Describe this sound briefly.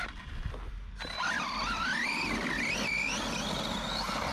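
Redcat Camo TT Pro RC trophy truck's brushless electric motor whining under throttle, its pitch climbing and falling as the truck accelerates and backs off, with short pauses between bursts.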